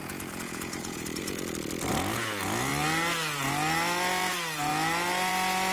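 Maruyama 26cc brush cutter engine on a test run. It idles for about two seconds, is revved up and back down twice, then is held at high revs.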